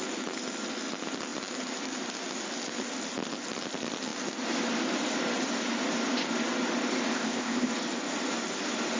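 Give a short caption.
Steady, loud factory noise from MIG welding of steel mesh fence panels: a continuous hiss that barely changes in level.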